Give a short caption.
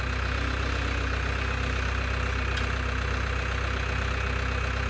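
Caterpillar skid steer loader's diesel engine idling steadily while the machine stands still.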